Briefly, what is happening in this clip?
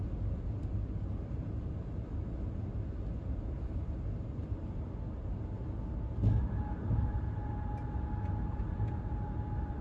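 Car driving on a highway: a steady low rumble of road and engine noise.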